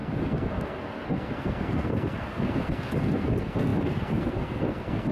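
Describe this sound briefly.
Jet airliner engines at takeoff power as a Singapore Airlines twin-jet rolls and lifts off, with heavy wind buffeting on the microphone.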